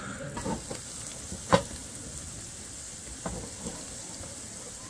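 Savoury pancake (jeon) sizzling in oil in a frying pan, a steady frying hiss, with a sharp click about one and a half seconds in and a fainter one later.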